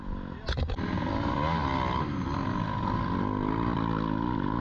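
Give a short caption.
ATV engine running while it tows a dead dirt bike over rough ground, its pitch wavering up and down.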